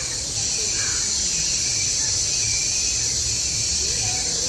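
Steady high-pitched chorus of insects, unbroken throughout, over a low outdoor rumble.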